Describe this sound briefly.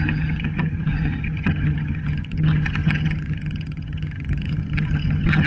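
Mountain bike rolling fast downhill over a rough, leaf-covered dirt trail, heard from a camera mounted on the bike.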